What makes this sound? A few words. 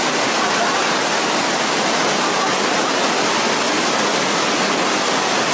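floodwater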